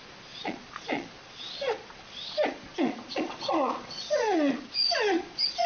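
Gerberian Shepsky puppy whimpering and yelping in a series of falling cries, coming faster and louder from about two and a half seconds in, while it mouths an orange squeaky rubber bone toy.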